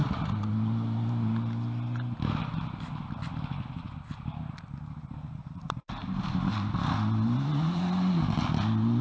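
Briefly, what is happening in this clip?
Rally cars' engines revving hard and changing gear as they pass, the pitch repeatedly climbing and dropping, heard in several short edited clips that cut off abruptly.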